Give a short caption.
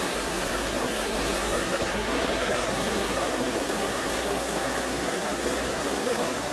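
Water rushing steadily over a low weir, a constant white-water rush.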